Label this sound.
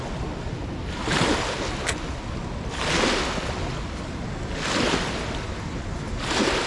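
river water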